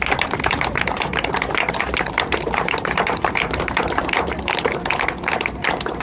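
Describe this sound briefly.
A small group of people clapping their hands in applause: a quick, uneven run of distinct claps that keeps going.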